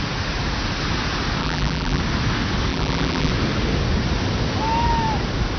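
Ocean surf breaking on a sandy beach, a loud, steady wash of waves with a deep rumble. About four and a half seconds in, a short whistle-like note rises and falls.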